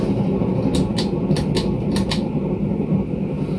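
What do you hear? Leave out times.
Berni Panama-copy ceiling fan running on high with a steady hum.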